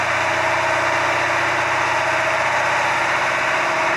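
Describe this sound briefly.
KiHa 183 series diesel railcars idling at a standstill, a steady engine drone with several held tones.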